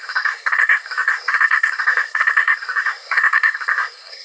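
Male tree frog calling, its throat sac inflating: a rapid run of short, clicking pulsed croaks, several bursts a second, which stops about four seconds in.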